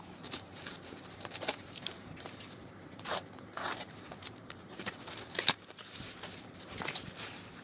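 Box cutter slitting open a small cardboard parcel: several short, sharp scrapes and clicks of the blade on the cardboard, with the rustle of the box being handled.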